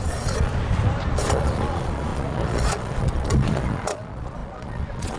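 Bark being peeled off a fresh poplar pole with a hand blade: about six sharp scraping strokes at irregular intervals, over a steady low background rumble.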